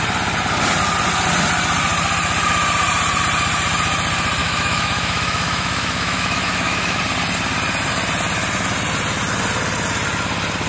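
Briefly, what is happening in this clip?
Two-wheel hand tractor converted into a land-clearing mower, its single-cylinder diesel engine running steadily under load as it cuts through undergrowth.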